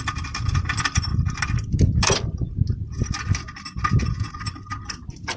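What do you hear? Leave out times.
Hand tools clinking and rattling on metal while the clutch adjusting bolts are worked, with a few sharp clicks here and there.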